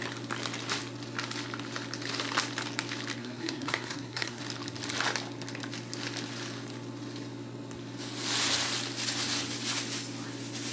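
Plastic food packaging crinkling and rustling as it is handled, with scattered light clicks and knocks and a longer, louder rustle about eight and a half seconds in, over a steady low hum.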